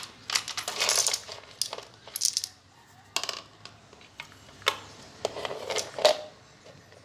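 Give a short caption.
Fingernails picking nits out of hair strands at the scalp, heard close up as sharp, irregular clicks and crackles, some in quick clusters.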